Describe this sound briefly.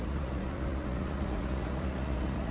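Steady low mechanical hum.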